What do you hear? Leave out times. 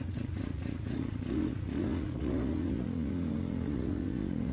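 Yamasaki 140 YX pit bike's single-cylinder four-stroke engine running under way, its pitch rising and falling with the throttle.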